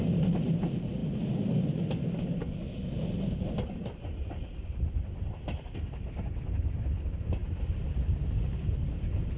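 Steam-hauled passenger train heard from an open carriage window: a steady rumble of wheels on the track, with scattered sharp clicks over rail joints. A deeper drone under it drops away about three and a half seconds in, as the train comes off the brick viaduct.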